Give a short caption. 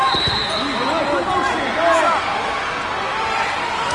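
Many overlapping voices calling and shouting across a large, echoing wrestling hall, with dull thuds on the mats.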